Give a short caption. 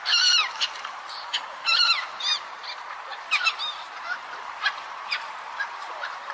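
A flock of gulls calling, many short overlapping calls, over a steady rushing noise. A few louder bursts of noise cut through.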